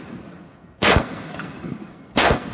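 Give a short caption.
Brownells XBRN16E1 retro AR-15-pattern rifle in 5.56 NATO fired semi-automatically.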